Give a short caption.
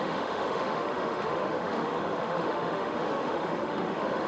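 Jet airliner engines and cabin noise heard from a seat by the wing during the takeoff and climb-out. The sound is cut together from several segments and changes abruptly each time.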